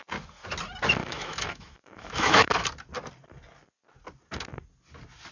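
A wooden cabin door being opened and a person stepping in through it: a string of scuffs, rustles and knocks, the loudest a scraping rustle ending in a sharp knock about two and a half seconds in.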